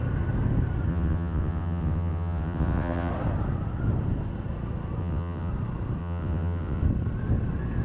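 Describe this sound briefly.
Steady engine and road noise of a vehicle cruising along a highway, a low rumble with a faint wavering whine.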